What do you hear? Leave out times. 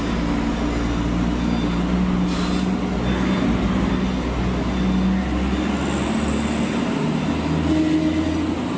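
Caterpillar hydraulic excavator's diesel engine running under digging load.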